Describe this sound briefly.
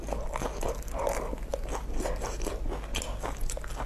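Close-miked chewing of a mouthful of crumb-coated fried bun: many short, irregular crunches and mouth clicks.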